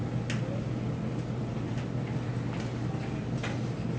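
Steady low room hum with a few faint, irregularly spaced clicks.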